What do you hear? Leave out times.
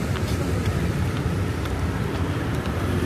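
Street traffic: a steady low rumble of passing vehicles.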